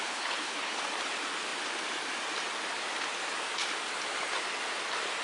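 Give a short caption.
Shallow mountain stream flowing over rocks and pebbles, a steady rushing and babbling.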